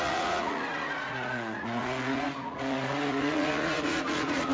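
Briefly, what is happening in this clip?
A car engine revving hard and unevenly, its pitch rising and falling several times, while the tyres skid and squeal as the car drifts sideways.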